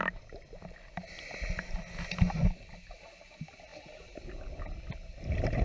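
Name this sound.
diver bubbles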